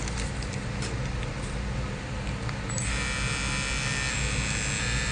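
JRL cordless hair trimmer switched on about two and a half seconds in and running steadily with a high-pitched buzz.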